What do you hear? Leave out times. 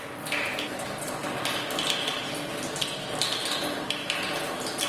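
Wet, liquid sounds.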